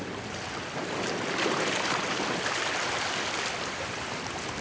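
Steady wash of shallow sea water, a soft even rush.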